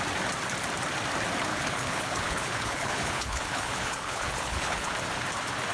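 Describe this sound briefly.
Heavy rain falling steadily: a dense hiss of drops pattering on roofs, patio tiles and plastic garden chairs.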